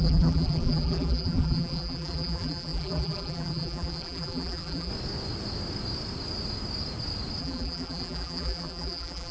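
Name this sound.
thunder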